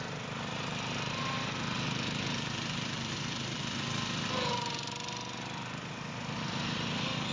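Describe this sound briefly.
Small gasoline engines of a ride-on Graco LineLazer 3900 airless line-striping rig running steadily while it drives and sprays parking stripes.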